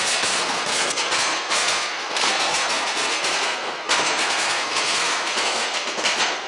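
A long string of firecrackers going off, rapid bangs following one another continuously with only brief dips.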